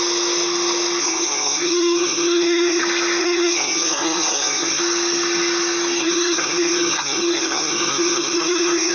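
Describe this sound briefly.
Vacuum cleaner running steadily through a 3D-printed hose adapter on a 25 mm corrugated tube, sucking up milling dust and debris, with a constant hum.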